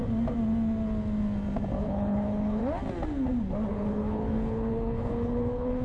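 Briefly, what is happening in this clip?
Kawasaki ZX-10R inline-four engine under way with wind rush.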